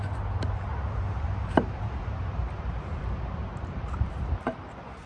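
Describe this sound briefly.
A knife blade scraping and cutting small roots against a log.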